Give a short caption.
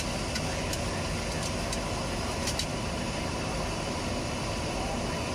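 Steady flight-deck noise of a Boeing 737-800 on final approach: rushing air and engine hum.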